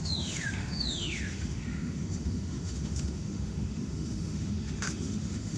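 Animal calls: two high calls about a second apart, each sliding steeply down in pitch, then a fainter third. Under them runs a steady low background rumble, with a few light crackles of dry leaves later on.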